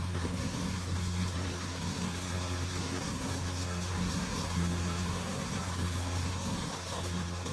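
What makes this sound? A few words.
combine harvester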